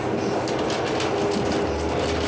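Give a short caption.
Electric passenger train running, heard from inside the carriage: a steady rumble and hum with scattered sharp clicks.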